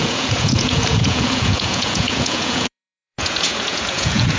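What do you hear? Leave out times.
Pakoras deep-frying in hot oil in an iron kadhai over a fairly high flame: a steady sizzle with many small crackling pops.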